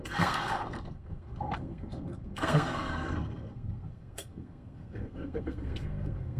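Water slapping against the hull of a small boat at anchor, two short splashes about half a second and two and a half seconds in, with scattered light clicks and rattles from the boat's fittings.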